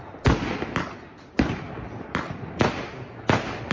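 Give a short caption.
Aerial fireworks bursting overhead.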